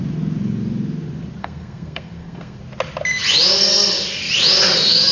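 JJRC H68 quadcopter's brushed motors spinning up for takeoff. A low hum and a few light clicks come first. About halfway through a high whine rises, dips briefly and rises again, then holds steady.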